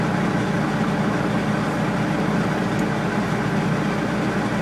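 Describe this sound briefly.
Engine idling with a steady low hum that holds one pitch throughout, heard from inside a car's cabin.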